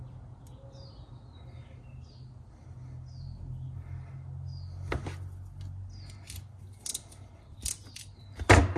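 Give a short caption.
Hand crimp tool and wire handling: scattered small clicks as Deutsch crimp pins are crimped onto wire ends.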